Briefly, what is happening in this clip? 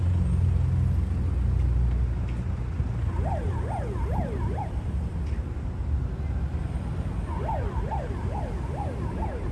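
Steady vehicle rumble and road noise.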